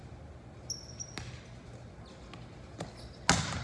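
A volleyball being struck and bouncing on a hardwood gym floor, with a couple of lighter knocks early and the loudest smack near the end, echoing in the hall. A brief high squeak comes about a second in over a steady low hum.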